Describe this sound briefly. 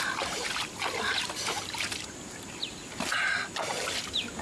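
Water splashing and trickling in irregular bursts as a fish is rinsed and sloshed in a pot of water.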